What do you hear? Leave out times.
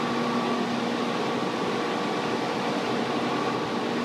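Water turbine and generator set running at speed: a loud, steady machine noise carrying a constant hum-like tone with a higher whine above it.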